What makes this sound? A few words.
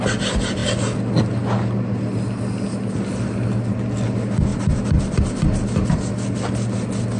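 bread knife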